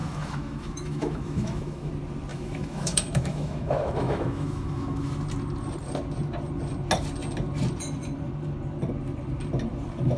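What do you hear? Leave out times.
Metal hand tools and plumbing fittings clinking and clicking as they are handled and fitted to a water pipe, in irregular sharp knocks.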